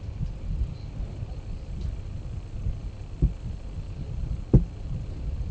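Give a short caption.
Inside a KiHa 40 diesel railcar pulling away from a station: a steady low rumble from the running train.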